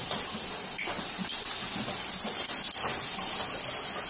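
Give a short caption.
Bitter gourd slices frying in hot oil in a kadai: a steady sizzle with scattered crackles and pops.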